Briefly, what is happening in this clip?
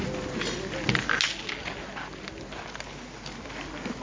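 Players talking in the background.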